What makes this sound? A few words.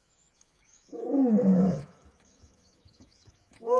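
lion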